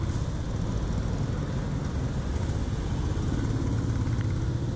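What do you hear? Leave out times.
Royal Enfield Classic 350's single-cylinder engine running while riding in traffic, under a dense rumble of wind and road noise.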